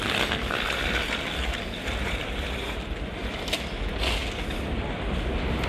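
Elevated 7-line subway train rumbling and clattering on the steel viaduct overhead, growing louder toward the end, with a few sharp metallic clicks a little past the middle.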